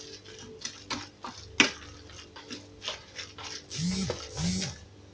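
Wooden spoon scraping and tapping in a frying pan, a run of short strokes as a thick vegetable filling is stirred. About three and a half seconds in come two short, loud rushing bursts.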